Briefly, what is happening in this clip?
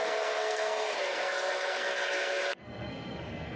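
Passenger train carriage interior while the train is running: a loud steady rumble with a deep hum.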